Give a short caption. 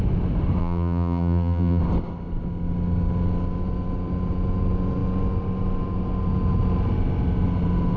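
Kawasaki Z900RS's inline-four engine heard from the rider's seat, pulling up through the gears.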